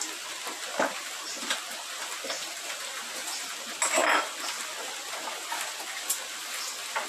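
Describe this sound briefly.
Scattered clicks and knocks from a quick-release bar clamp being squeezed tight and wooden boards being handled on a wooden workbench.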